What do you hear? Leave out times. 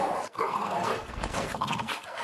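A dog growling and barking in several loud stretches, with short breaks between them.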